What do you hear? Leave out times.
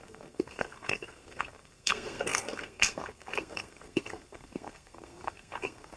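A person biting into and chewing sauce-glazed grilled chicken, close to the microphone.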